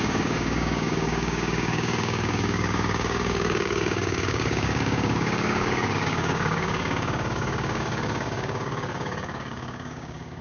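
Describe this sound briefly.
Loud, steady din of construction machinery at a street excavation where an excavator is working.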